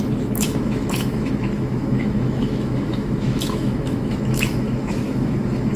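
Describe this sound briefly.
A person chewing and biting a mouthful of rice and stewed chicken, with many short wet mouth clicks and smacks scattered through, over a steady low hum.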